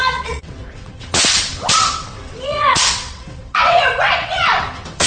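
Four sharp whip-like cracks of a spanking, the first two close together, each followed by a boy's short yelp or cry.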